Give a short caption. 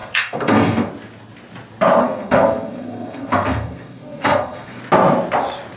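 Pool cue striking the cue ball, and the object ball dropping into the corner pocket.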